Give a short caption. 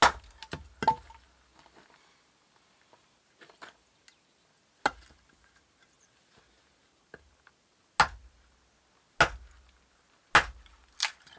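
Hand-forged axe chopping and splitting small logs into kindling on a wooden chopping block: about twenty sharp wooden chops, some in quick runs of two or three, with short pauses between.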